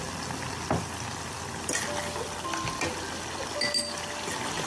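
Wooden spatula and metal spoon stirring chunks of duck meat in an aluminium pot over a steady sizzle, with a few sharp clinks and knocks against the pot, two in quick succession near the end.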